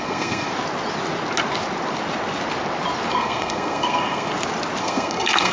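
Dry firewood sticks being picked up and knocking together: a sharp knock about one and a half seconds in and a louder clatter of wood near the end, over steady outdoor background noise. Faint, short ringing tones come and go in the middle.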